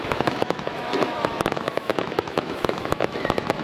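Fireworks display: shells bursting in a rapid, unbroken run of bangs and crackles, many a second.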